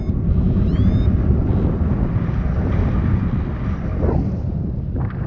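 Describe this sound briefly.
Wind rushing and buffeting over the microphone on a paraglider in flight.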